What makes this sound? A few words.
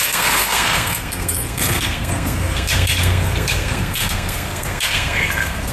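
rustling, cat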